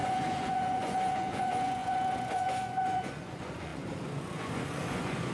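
Railway level-crossing warning alarm sounding a steady high tone with brief regular breaks, cutting off about three seconds in as the crossing clears. Motorcycle and scooter engines then run as the waiting riders pull across the tracks.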